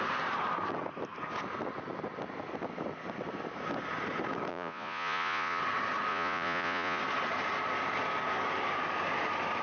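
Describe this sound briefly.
Road and wind noise inside a vehicle's cabin at highway speed.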